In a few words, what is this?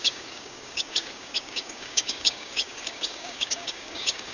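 bird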